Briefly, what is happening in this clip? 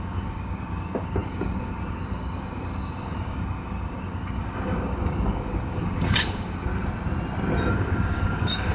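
Barge-mounted crane's machinery running steadily.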